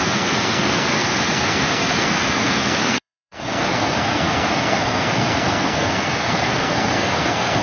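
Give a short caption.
Steady rush of the Lolaia waterfall on the Sibișel river, two streams of water pouring over rock into a pool.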